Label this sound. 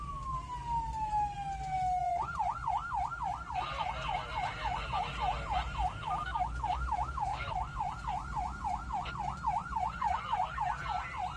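siren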